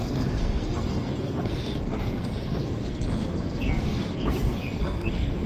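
Footsteps on an asphalt road, with birds chirping at intervals.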